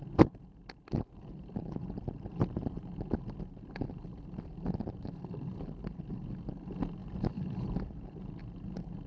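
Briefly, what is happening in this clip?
Road bicycle climbing slowly up a steep asphalt road, heard through a bike-mounted camera.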